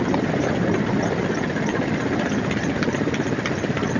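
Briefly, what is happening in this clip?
Helicopter cabin noise in flight: a steady engine and rotor drone with a held whine.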